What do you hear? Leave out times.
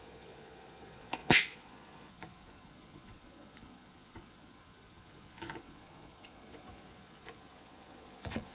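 A few sharp clicks and small knocks from metal hand tools and parts being handled on a workbench.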